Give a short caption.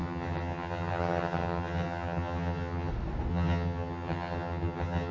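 Sanyo Electric Railway 6000 series electric train running along the track, heard from inside the driver's cab: a steady rumble with irregular clicks of the wheels over rail joints.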